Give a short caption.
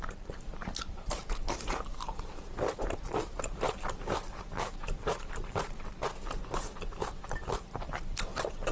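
Close-miked chewing of crunchy kimchi: a long run of crisp crunches and wet mouth sounds.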